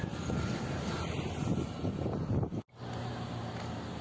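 Steady low outdoor rumble of wind and distant engine noise picked up by a smartphone's microphone, broken by a sudden brief dropout about three seconds in where one video clip cuts to the next.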